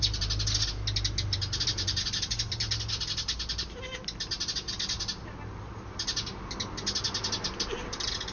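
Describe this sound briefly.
Domestic cat chattering at birds through a window: stretches of rapid, hissy chatter broken by short gaps, with a few brief chirping meows.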